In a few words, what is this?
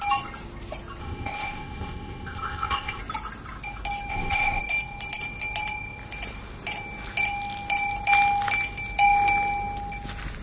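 bells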